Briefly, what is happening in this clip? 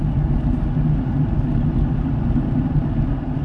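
Road bike tyres rolling on a paved road, a steady low rumble.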